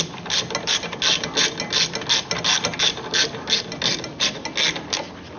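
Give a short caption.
Hand ratchet clicking in quick runs as it snugs down the rear brake caliper bolts.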